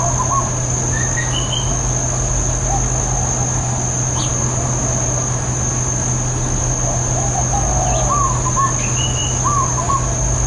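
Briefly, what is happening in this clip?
A steady high-pitched insect chorus.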